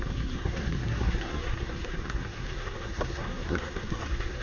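Steady rushing noise of heavy rain and wind buffeting the microphone while riding a Honda Vario 125 scooter through a downpour, with a dense low rumble underneath.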